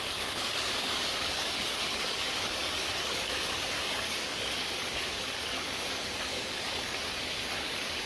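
Steady rain falling, heard as an even hiss.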